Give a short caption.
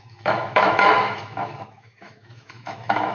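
Silicone pastry brush rubbing oil around the cups of a nonstick appe pan in several short strokes.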